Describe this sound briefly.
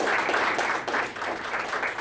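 Audience applauding.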